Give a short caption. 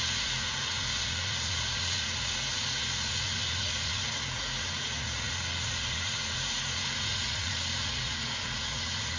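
Steady mechanical hum with a constant hiss from the Norfolk & Western Class J 611 steam locomotive standing with steam up.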